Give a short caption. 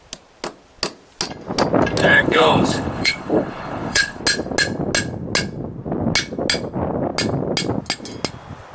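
Claw hammer driving quarter-inch Red Head wedge anchors into drilled holes in stone.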